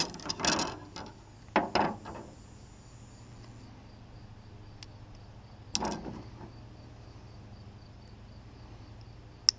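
Arrows being handled on a plastic truck-bed tailgate liner, rubbing and clattering in four short bursts, with a single sharp click shortly before the last. Insects chirp steadily behind.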